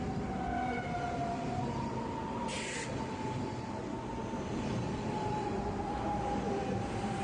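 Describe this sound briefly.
An ICE high-speed electric train passing close by at speed: a loud, steady rush of wheels and air with a slowly falling whine.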